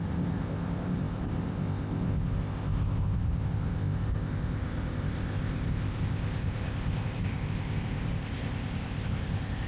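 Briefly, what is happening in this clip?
City street traffic with a bus engine running close by.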